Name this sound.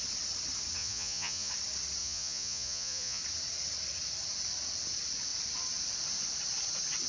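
cicada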